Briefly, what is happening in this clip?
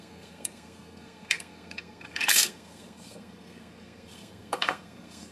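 Metal knife parts clinking against each other and the tray as a Spyderco Paramilitary 2 is taken apart, its handle scales and liners lifted off and set down. Several sharp separate clinks.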